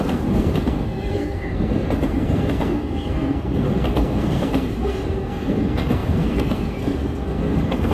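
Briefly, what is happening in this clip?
Norfolk Southern manifest freight train rolling past, tank cars giving way to autorack cars: steady rumble of steel wheels on rail, with a constant run of clicks as the wheels cross rail joints.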